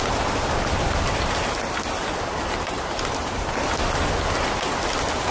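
Steady rain falling on wet soil and a muddy puddle, an even hiss with scattered sharp drop ticks.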